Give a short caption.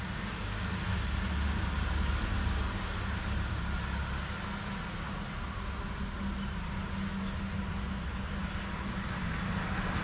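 Steady low background rumble.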